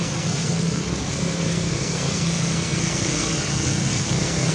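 A steady low hum with hiss over it, unchanging in level.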